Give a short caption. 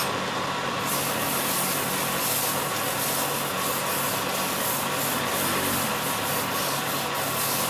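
Wood lathe running with a steady hum while a hand-held turning chisel cuts a spinning wooden spindle, giving a continuous scraping hiss.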